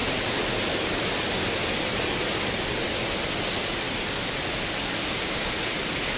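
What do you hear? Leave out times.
Rushing water of a forest stream and waterfall.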